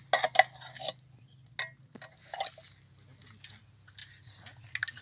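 A metal fork clinking and scraping against an open tin can while chopping and scooping stewed beef out of it, with soft squelches of the meat; a few sharp clinks come irregularly, mostly in the first half.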